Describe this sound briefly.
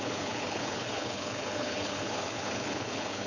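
Cinema film projectors running in the projection booth: a steady mechanical hum with hiss and a few faint constant hum tones.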